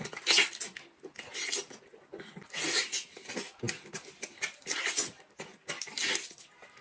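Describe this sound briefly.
A man biting and tearing into a braised pork knuckle and chewing it with wet, open-mouthed smacking, in quick irregular bursts.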